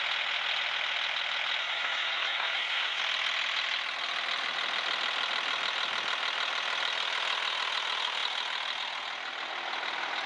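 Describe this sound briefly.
2000 International 2574 dump truck's diesel engine idling steadily.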